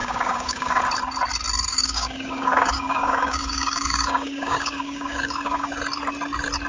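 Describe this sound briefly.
Handheld electric whisk running in a ceramic bowl.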